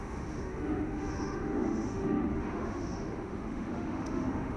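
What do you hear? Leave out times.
Outdoor ambience: a steady low rumble, with small high bird chirps scattered throughout.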